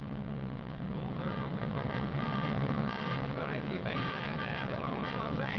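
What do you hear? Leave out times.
A car engine runs steadily, heard from inside the cabin.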